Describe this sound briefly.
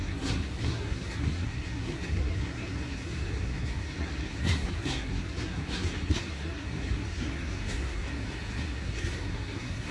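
Loaded freight flat wagons rolling slowly past, with a low rumble and the wheels clicking irregularly over rail joints.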